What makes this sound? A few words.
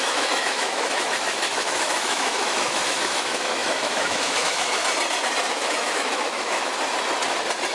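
freight train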